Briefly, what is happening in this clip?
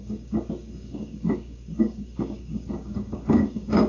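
Glass mason jar being screwed by hand onto the threaded fitting under a Catalyst conical fermenter's valve, reattaching the yeast collection jar.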